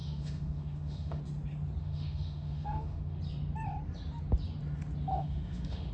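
Steady low outdoor street hum with several short, high chirps scattered through it and a single soft knock about four and a half seconds in.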